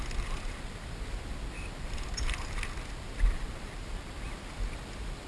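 Wind on the microphone and water lapping against a small boat's hull, with a few faint clicks about halfway through.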